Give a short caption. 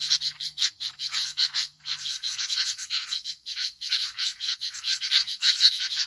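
Dense chorus of calling frogs: a continuous fast, rattling pulse of many overlapping callers.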